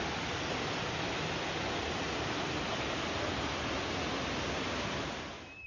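Steady, loud rush of a tall waterfall pouring into its pool, fading out just before the end. A brief falling whistle sounds as it fades.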